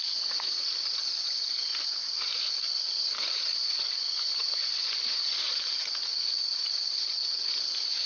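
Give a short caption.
A steady, high-pitched insect chorus, with scattered soft crinkles and clicks from plastic grafting tape being wound by hand around a durian graft.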